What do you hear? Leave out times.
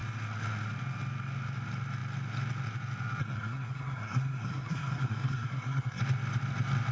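Caterham 420R's four-cylinder engine running at speed on track, heard from an onboard camera.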